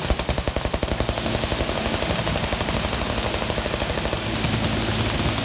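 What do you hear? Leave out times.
Many machine guns firing at once in sustained, rapid automatic fire.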